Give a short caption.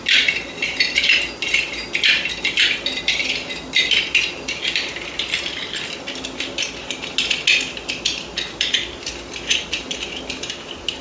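Small metal lamp parts, a brass mason-jar lid adapter and socket, being handled and fitted back together.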